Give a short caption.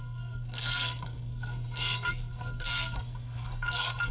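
Hand ratchet clicking in irregular runs of quick strokes as it turns a spark plug thread repair counterbore cutter into the stripped spark plug hole of an aluminium Ford Triton cylinder head, with a steady low hum underneath.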